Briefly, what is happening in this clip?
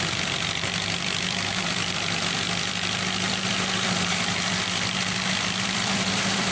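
1931 Baldwin Gleaner pull-type combine at work: its four-cylinder Ford Model A engine runs steadily under load with the clatter and rush of the pickup and threshing machinery.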